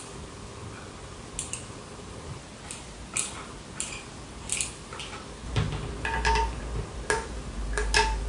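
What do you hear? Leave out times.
Scattered light metallic clicks and taps from a miniature four-coil solenoid boxer engine being handled and its parts touched.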